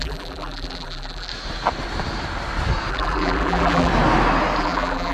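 A vehicle passing on the road, its tyre and engine noise swelling and fading a few seconds in, over steady wind on the microphone.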